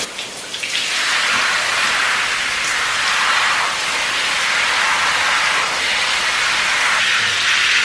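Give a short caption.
Shower running, water spraying steadily onto tiles and a person.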